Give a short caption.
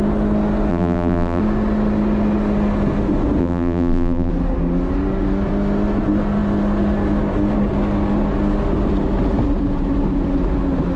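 Jet ski engine running under way.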